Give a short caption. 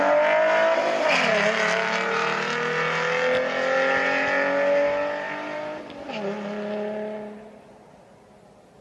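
Inside the cabin, a Honda Accord Sport's 2.0-litre turbocharged four-cylinder accelerating hard down a drag strip under heavy road rumble, its note rising through each gear of the 10-speed automatic and dropping at every shift.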